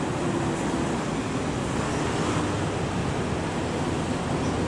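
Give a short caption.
Road traffic: a Mercedes-Benz coach pulls away with its engine note wavering up and down, over a steady roar of passing cars, trucks and motorcycles.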